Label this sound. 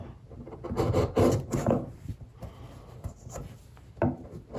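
chisel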